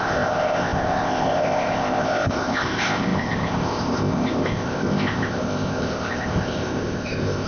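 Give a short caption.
Band sawmill running with a steady mechanical hum and whine whose pitch shifts a few times. Sharp knocks and clatter of heavy wood come through now and then.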